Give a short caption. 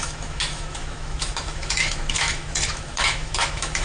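A steel spoon scraping thick ground coconut paste out of a steel bowl and clinking against the bowl and the kadai, over the curry simmering in the pan.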